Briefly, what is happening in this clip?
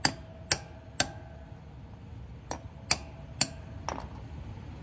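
Hammer driving a 3/8-inch steel wedge anchor bolt down through an air compressor's foot into a concrete floor.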